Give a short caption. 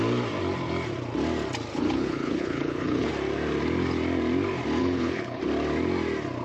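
A Kawasaki KLX140 dirt bike, big-bored to 170cc, with its single-cylinder four-stroke engine revving up and down as the throttle is blipped and rolled over rough single track.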